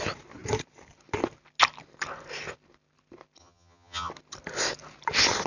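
Close-miked chewing of a mouthful of rice and fatty pork curry eaten by hand, in irregular bursts, with a pause of about a second just after the halfway point before the chewing resumes louder.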